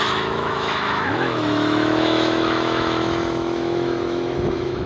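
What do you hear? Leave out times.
Drift cars sliding through a corner, engines revving up and down against the rev limit while the rear tyres screech.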